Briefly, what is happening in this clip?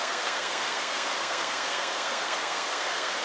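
A shallow mountain stream running over a small rocky cascade: a steady, even rush of water.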